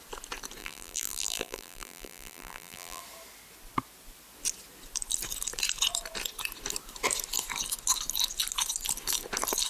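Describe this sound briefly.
Close-miked chewing of gummy candies: wet, sticky smacking and squishing with frequent small clicks.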